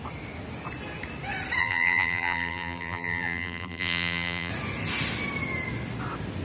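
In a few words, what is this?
rooster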